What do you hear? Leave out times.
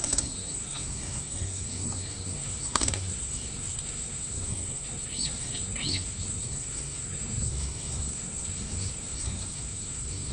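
Pond-side outdoor ambience.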